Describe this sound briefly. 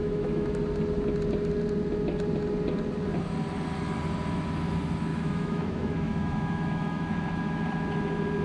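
Takeuchi TB260 mini excavator's diesel engine running steadily at working speed, with a steady whine over the engine hum and a few knocks along the way.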